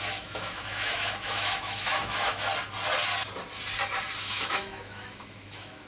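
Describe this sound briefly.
A sharp clank.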